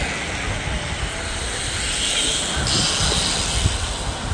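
Road bicycles passing close by: a steady hiss of tyres and freewheels that swells about two seconds in and shifts suddenly near three seconds, over a low rumble.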